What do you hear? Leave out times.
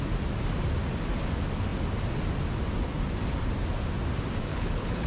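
Whitewater river rushing over boulders below a waterfall: a steady, dense rush of water.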